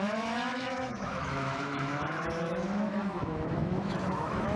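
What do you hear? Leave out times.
Nissan Silvia drift cars sliding through corners with their tyres squealing throughout. The engines rev up and fall back again and again as the throttle is worked mid-drift.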